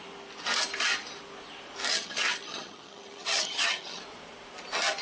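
Ballpoint pen scratching lines across a wooden door stile along a steel try square: short strokes that come in pairs, four pairs in all, roughly a second and a half apart.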